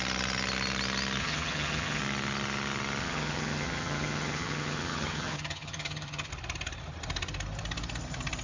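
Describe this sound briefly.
Tractor engine running steadily.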